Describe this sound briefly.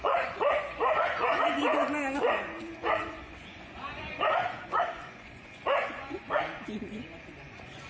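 An electric local train pulls away.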